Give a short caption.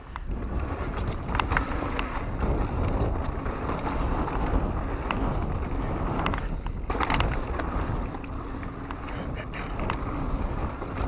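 2015 Pivot Mach 6 mountain bike descending fast on a dirt trail: knobby tyres rolling and skidding over dirt, with the bike rattling and knocking over bumps and a low rumble of wind on the microphone.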